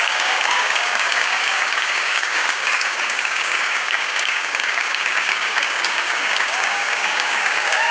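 Audience applauding steadily, with a few faint voices over the clapping near the end.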